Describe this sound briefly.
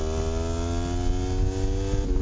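Sport-touring motorcycle engine under way.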